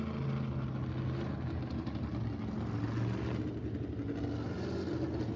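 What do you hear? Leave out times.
A field of sprintcars racing around the oval, their engines running hard and rising and falling in pitch as they pass.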